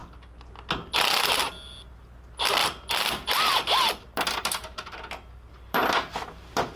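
Cordless impact wrench running in several short rattling bursts as it zips the nuts off the steering U-joint's five-sixteenths bolts.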